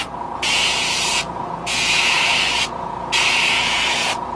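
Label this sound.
airbrush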